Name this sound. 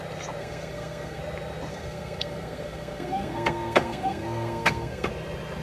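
3D printer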